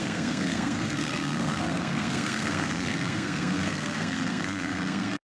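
A pack of motocross dirt bikes with their engines revving hard as they power through a muddy corner, many engine notes overlapping in a loud, dense drone. The sound cuts off abruptly near the end.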